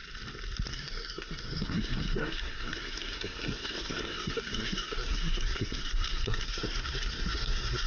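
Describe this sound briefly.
Water sound heard underwater during a freedive: low, muffled rushing and sloshing.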